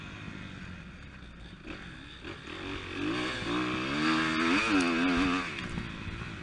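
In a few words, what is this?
dirt bike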